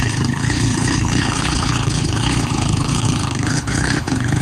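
Two single-cylinder motorcycle engines, an old Royal Enfield Bullet and a Hero Honda Splendor, held at steady high throttle and labouring under load as the roped-together bikes pull against each other. The note wavers slightly, with two short knocks near the end.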